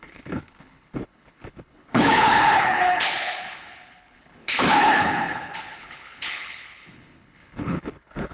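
Kendo sparring: three loud sudden hits, about two seconds in, near the middle and a second and a half later, each carrying a drawn-out kiai shout that slides slightly down in pitch. The first two shouts are long, the third short.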